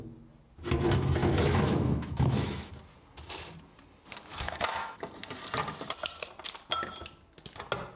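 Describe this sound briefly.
Food containers being moved about in a refrigerator: glass jars and bottles clinking and knocking on glass shelves, and plastic drawers being handled. There are many separate knocks, with longer stretches of handling noise.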